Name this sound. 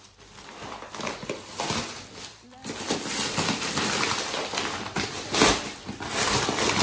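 plastic wrap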